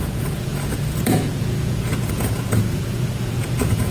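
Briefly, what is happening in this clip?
X-Acto craft knife scoring across a wooden tongue depressor: scattered faint clicks and scrapes.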